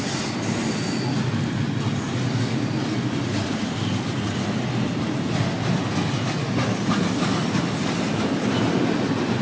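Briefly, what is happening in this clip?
Double-stack intermodal freight well cars rolling past at close range: a steady rumble of wheels on rail.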